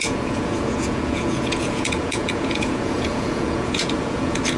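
Scattered small, sharp clicks of metal parts being handled while the disconnector spring is fitted into a Ruger LCP pistol's frame, the loudest just after the start.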